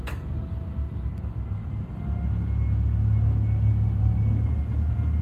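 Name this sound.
ferry engine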